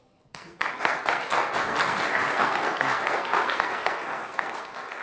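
Audience applauding: a couple of lone claps, then full applause from about half a second in, thinning out near the end.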